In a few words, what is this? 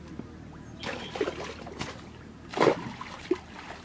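water splashing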